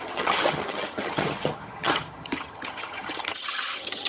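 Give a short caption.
Workbench handling sounds: rustling of a cloth drop sheet being spread out, and scattered knocks as a rusty steel seat pan is moved about.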